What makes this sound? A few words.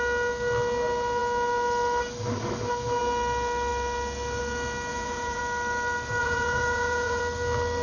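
CNC router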